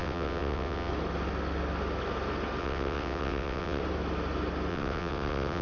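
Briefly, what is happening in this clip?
Doosan DX140LC tracked excavator's diesel engine running steadily under working load as it digs and swings its bucket to load a dumper.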